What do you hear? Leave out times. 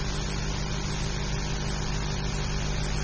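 Steady electrical hum with hiss, unchanging throughout.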